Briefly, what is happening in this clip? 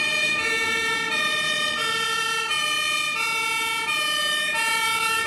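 German fire trucks' two-tone sirens (Martinshorn) sounding, a steady alternation of two notes with several horns overlapping at different pitches.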